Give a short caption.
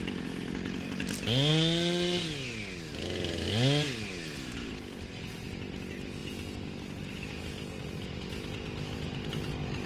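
Gas chainsaw cutting through small saplings, its engine revving up and back down in about four strong surges.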